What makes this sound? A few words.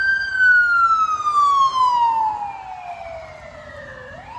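police siren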